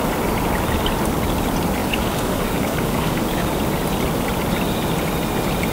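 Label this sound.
stream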